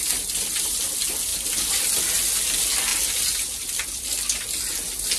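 Water gushing steadily from a hose pipe fed by an electric water pump, pouring into a room to wash it out.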